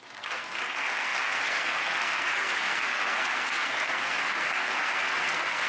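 Large audience of members of Congress applauding: the clapping swells over the first second and then holds steady.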